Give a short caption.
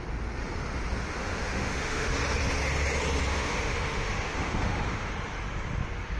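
Wind blowing over the microphone.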